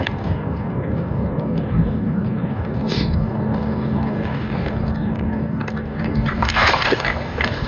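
Steady low rumble of a fishing boat on open water, with a faint steady hum under it. A short burst of knocks and rustling comes about three-quarters of the way through.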